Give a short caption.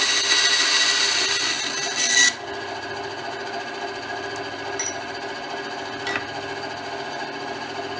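Ryobi benchtop band saw cutting sheet metal in four separate passes, each a loud, high-pitched hissing rasp. Between passes the saw's motor keeps running with a steady hum.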